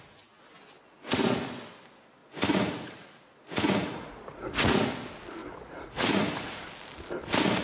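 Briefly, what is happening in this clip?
A pile of dried rapeseed plants being threshed by hand.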